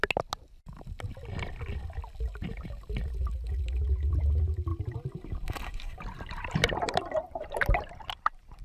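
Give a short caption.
Underwater bubbling and rushing water heard on a diving camera's microphone, in two long spells with quieter stretches between, with a few sharp knocks.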